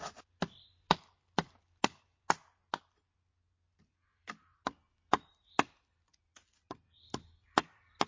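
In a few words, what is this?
wood hammering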